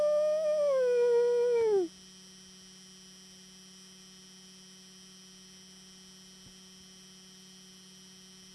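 A human imitating a wolf howl: one long howl that holds steady and then falls in pitch, ending about two seconds in. After it there is only a steady electrical hum.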